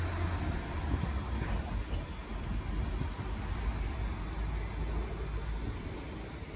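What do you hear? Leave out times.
Electric multiple-unit trains in a railway station.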